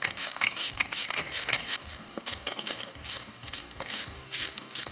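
Hand ratchet clicking in quick, irregular strokes as it tightens the two bolts that clamp the plate onto a Gedore McPherson strut spring-compressor tool.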